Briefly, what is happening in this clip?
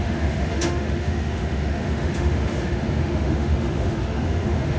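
Kitchen range hood's exhaust fans running with a steady rumble and hum, with a few scattered light clicks and taps.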